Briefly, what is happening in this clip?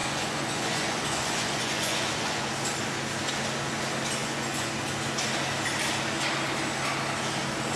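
Steady factory machinery noise.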